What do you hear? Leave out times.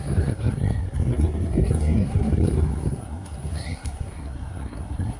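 Wind rumbling on the microphone.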